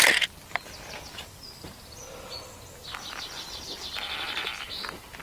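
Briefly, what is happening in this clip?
Tape measure being pulled out and let back several times, the blade rattling as it slides.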